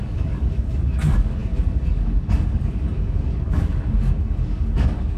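Class 141 Pacer railbus running along the line, heard from inside the cab: a steady low rumble of its Cummins diesel engine and running gear. About six sharp knocks, roughly one a second, come from the wheels passing over rail joints.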